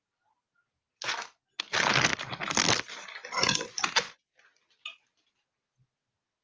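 Handling noise from a phone's microphone: loud rubbing and crackling as the phone is fumbled and its lens covered, for about three seconds starting a second in, followed by a few faint clicks.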